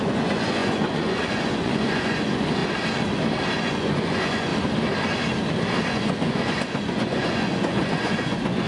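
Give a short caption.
Empty coal train's hopper cars rolling past: steel wheels clicking rhythmically over the rail joints in a loud, steady clatter, with a steady high ringing above it.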